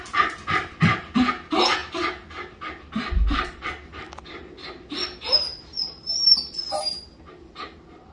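Miniature Schnauzer panting fast and eagerly, about four breaths a second, while waiting by the door for its owner. Partway through, a high, wavering whine rises over the panting; the panting then fades near the end.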